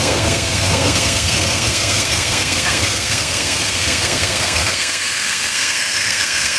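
Steam locomotive No. 765 standing with steam hissing steadily, vented from its cylinder cocks at the front, over a low rumble that stops about four and a half seconds in.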